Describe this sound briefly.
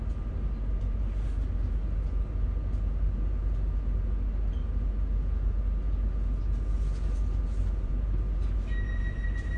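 RER commuter train running through a tunnel, heard from inside the carriage: a steady low rumble.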